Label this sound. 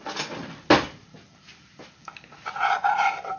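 skillet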